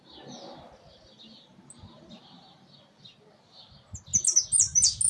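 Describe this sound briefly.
Saffron finch chirping.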